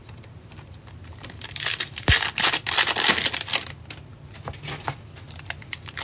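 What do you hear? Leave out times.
2019 Topps Update baseball card packs, with foil wrappers, being torn open and crinkled by hand one after another.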